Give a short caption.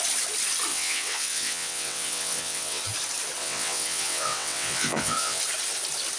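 Water pouring from a hose and splashing into a large metal basin as a skinned goat carcass is scrubbed by hand.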